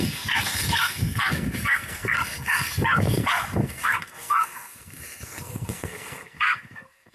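A pack of hunting dogs baying, giving short barks two to three a second, the cry they give when they have found the deer and are on it. Near the end come a few loud, close yelping calls that rise and fall in pitch.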